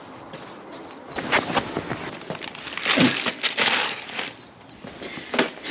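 Plastic bag around new clutch plates and an oil filter crinkling and rustling as it is handled, in irregular bursts, loudest about two and a half to four seconds in.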